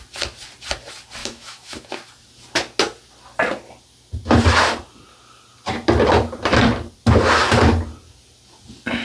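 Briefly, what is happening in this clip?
Terry towel rubbing and patting over a safety razor and a badger shaving brush as they are dried, with irregular knocks and clunks of gear being handled.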